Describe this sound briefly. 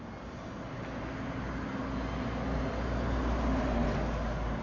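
Expressway traffic.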